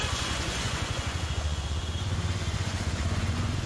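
A car ploughing through deep floodwater, its wheels churning up a splashing wake over a low engine rumble, with the flood water rushing past.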